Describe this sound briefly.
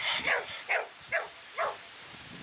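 A dog barking in short, sharp barks.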